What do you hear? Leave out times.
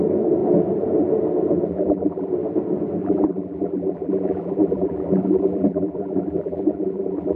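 Steady rumble and hiss of an Amtrak passenger train running on the rails, heard from inside the coach.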